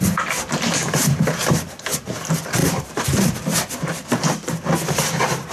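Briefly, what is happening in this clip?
Plastic jerrycan holding a little oil shaken hard by hand: an irregular run of knocks and scrapes from the plastic container, with the oil sloshing inside.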